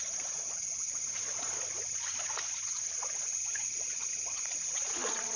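Steady high-pitched hiss of a night insect chorus over trickling ditch water, with scattered small clicks and splashes. A short falling voice comes near the end.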